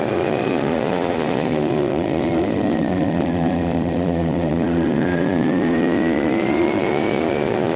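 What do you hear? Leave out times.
Modified race car's engine heard from inside the cockpit, revving up on each straight and dropping off into each turn.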